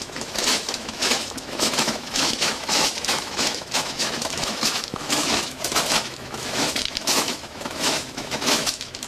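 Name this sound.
footsteps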